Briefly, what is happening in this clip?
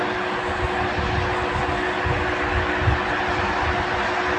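Steady room noise: an even hiss with a constant low hum, and faint soft irregular thumps.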